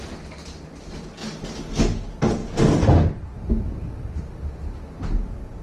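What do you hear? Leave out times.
Someone rummaging in a lower kitchen cupboard: a click.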